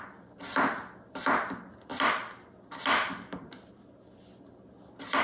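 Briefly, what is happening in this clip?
Kitchen knife slicing small red potatoes thin on a wooden cutting board.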